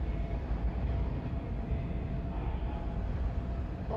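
A Kintetsu electric train rolling slowly through station pointwork, a steady low rumble with a faint held tone above it.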